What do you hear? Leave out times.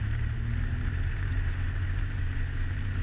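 Yamaha Sidewinder snowmobile's turbocharged three-cylinder four-stroke engine running steadily at trail-cruising speed, with a steady high whine and a hiss of track and snow. The engine note rises and eases slightly with the throttle.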